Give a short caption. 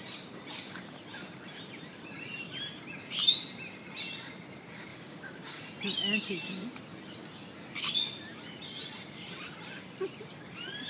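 Birds calling faintly and now and then, among them eastern whipbirds: several short, sharp sweeping calls.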